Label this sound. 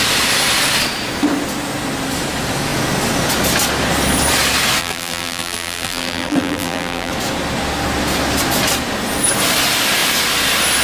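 thermoforming machine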